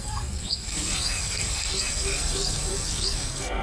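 Wheat-flour gulab jamun balls sizzling as they fry in hot ghee in an iron kadhai, a steady hiss that grows fuller about a second in. A bird calls over it with short rising chirps, repeated about every half second.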